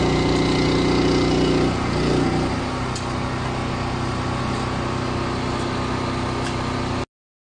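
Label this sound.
truck engine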